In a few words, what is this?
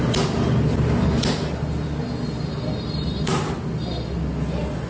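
dough slapping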